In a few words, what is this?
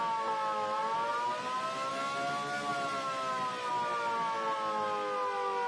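siren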